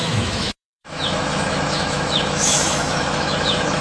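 Steady outdoor street noise with a vehicle engine running, broken by a brief total dropout a little under a second in where the footage is spliced.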